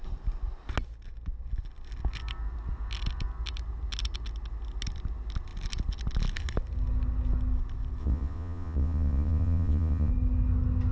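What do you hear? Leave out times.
Light-rail trolley car running along its track, heard from inside the car.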